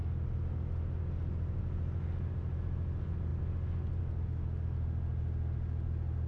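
Cessna 210's freshly overhauled six-cylinder Continental piston engine running steadily at run-up power, about 1700 rpm, during the magneto check. Heard from inside the cockpit.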